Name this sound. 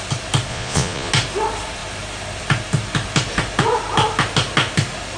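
wooden paddle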